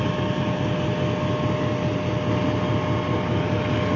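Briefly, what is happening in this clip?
GEU-40 diesel-electric locomotive's engine running as it slowly pulls a loaded freight train away from a stand.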